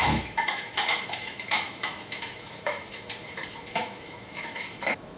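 Metal spoon stirring liquid in a measuring jug, clinking against the sides about two or three times a second; the clinking stops about four and a half seconds in.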